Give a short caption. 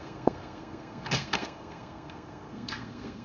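A series of short, sharp knocks and clicks, some in quick pairs.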